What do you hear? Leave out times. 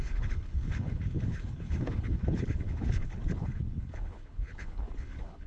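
Mountain bike rolling over rough granite rock, with the tyres, suspension and frame clattering and knocking and wind buffeting the microphone.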